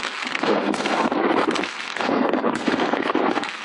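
New Year's fireworks going off without a break: a dense, overlapping run of sharp bangs and crackles from many aerial shells and rockets.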